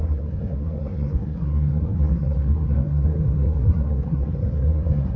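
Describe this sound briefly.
Inside a moving Dubai tram (Alstom Citadis) on the run: a steady low rumble from the wheels and running gear.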